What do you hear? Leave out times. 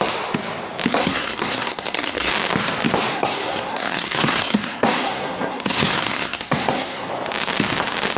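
Aerial fireworks going off in rapid succession: a dense, continuous crackling of many sharp pops as the shells burst into crackling stars.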